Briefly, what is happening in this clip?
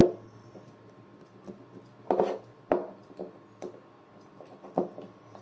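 Screwdriver and hands working on a coffee machine's plastic vibration pump to open it: scattered clicks and knocks of metal on plastic and on the wooden tabletop.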